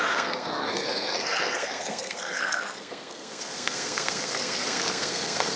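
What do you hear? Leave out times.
Butter and olive oil sizzling on a hot propane disc griddle (skottle) as rice is worked in with a spatula.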